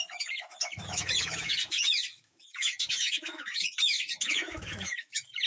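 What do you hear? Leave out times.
Flock of budgerigars chattering and chirping busily in quick, overlapping high-pitched calls, with a few brief low thuds.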